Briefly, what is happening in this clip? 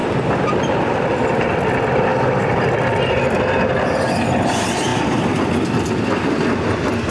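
Vintage electric tram rolling past on street track: the noise of its wheels and running gear grows as it comes alongside and eases as it moves away.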